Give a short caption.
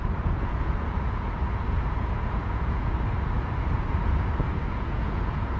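A car cruising on a highway, heard from inside the cabin.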